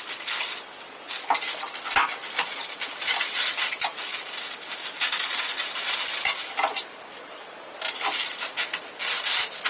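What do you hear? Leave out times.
Unboxing handling sounds: bubble wrap and plastic packaging crinkling and tearing in irregular bursts, mixed with sharp clicks and knocks as the tripod and its parts are set down and handled.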